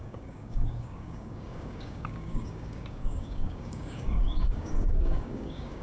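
Short gusts of wind buffeting the microphone in low rumbles, the strongest about four to five seconds in, with faint birds chirping in the background.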